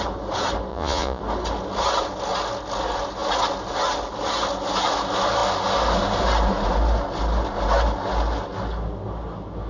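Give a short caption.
Touchless car wash spraying the car with high-pressure water jets.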